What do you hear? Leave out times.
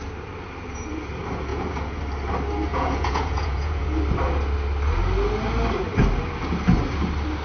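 Garbage truck working its route: its diesel engine runs low and steady under rising and falling hydraulic whines and squeals, with several clanks and bangs.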